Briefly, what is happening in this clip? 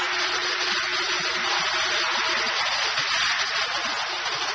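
A steady, loud hiss like rushing air or spray.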